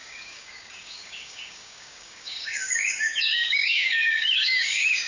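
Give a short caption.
Birds chirping and calling in quick, overlapping high notes.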